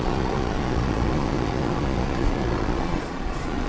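Steady cabin noise inside a KTM ETS electric train carriage standing still at the platform: a low hum under an even hiss.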